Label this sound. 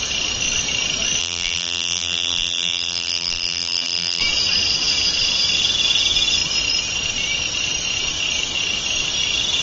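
owl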